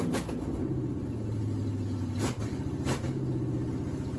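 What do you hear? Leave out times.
Ford 351 Windsor V8 breathing through open shorty headers with no exhaust pipes, started cold for the first time.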